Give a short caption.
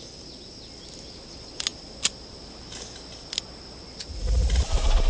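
Hushed forest ambience with a faint steady high whine and a few sharp clicks like twigs snapping.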